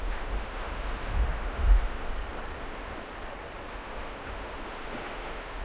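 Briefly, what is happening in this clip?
Sea waves washing against a rocky shore.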